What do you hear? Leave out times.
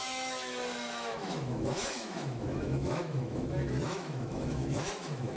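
Sport motorcycle engine run up indoors: it idles with a steady note, climbs in pitch.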